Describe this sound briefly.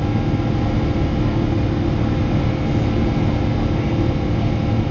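GE90-115B turbofan of a Boeing 777-300ER heard from inside the cabin in flight: a loud, steady drone with several steady whining tones held over it.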